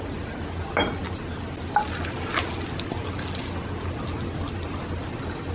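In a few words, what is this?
frying pan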